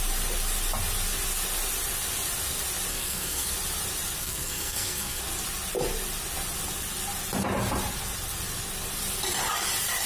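Vegetables and sauces sizzling in a steel pot on a gas stove, a steady hiss. There are a couple of short knocks about five and a half and seven and a half seconds in. Near the end a steel spatula scrapes and stirs the pot in quick strokes.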